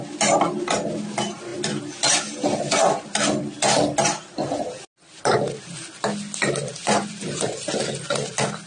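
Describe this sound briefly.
Stainless steel spatula scraping and clicking against a non-stick pan as sliced onions are stirred, over a low steady hum. The sound drops out briefly a few times.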